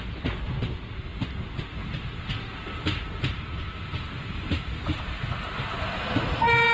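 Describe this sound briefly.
Moving passenger train heard from an open coach door: a steady rumble with wheels clicking over rail joints.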